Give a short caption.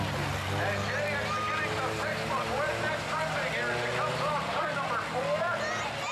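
Several racing cars' engines revving and droning together, pitches rising and falling, as the cars slide around the track on steel-plate 'skis' welded to rims in place of their rear tyres. Crowd voices mix in.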